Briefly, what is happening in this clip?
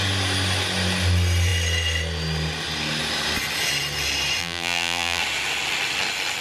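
Handheld angle grinder with a thin cut-off disc cutting a steel plate.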